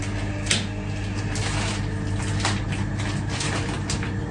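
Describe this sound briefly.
Light clicks and small knocks of kitchenware being handled at a kitchen sink, a few sharp ones spread through, over a low steady hum.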